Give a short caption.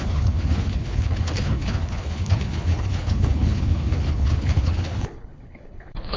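Outdoor wind rumbling on the microphone with scattered light ticks.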